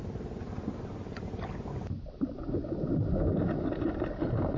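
Hooked peacock bass thrashing and splashing at the water's surface beside the boat, the splashing growing louder after a low steady hum at first, with one sharp, loud splash near the end.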